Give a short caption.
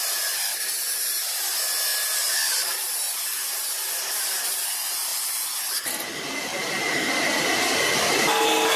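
Steel knife blank pressed against a spinning pedestal grinder wheel: a steady hissing rasp of steel being ground.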